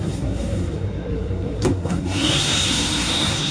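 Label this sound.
sink faucet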